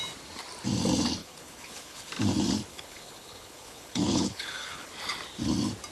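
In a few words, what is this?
dog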